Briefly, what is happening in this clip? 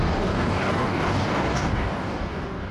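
A motor vehicle driving past on the road.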